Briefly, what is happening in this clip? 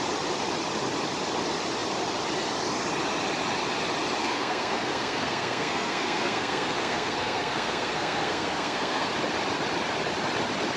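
Gokak Falls on the Ghataprabha River in flood, a steady, dense rush of heavy water plunging into the gorge; the high flow fills the whole sound.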